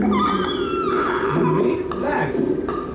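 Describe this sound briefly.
Horror TV soundtrack.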